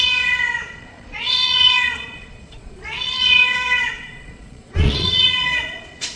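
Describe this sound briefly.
A domestic cat meowing repeatedly.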